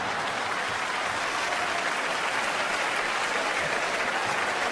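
Large theatre audience applauding steadily, with laughter mixed in, in response to a comedian's punchline.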